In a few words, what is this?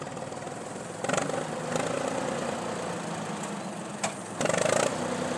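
tractor engine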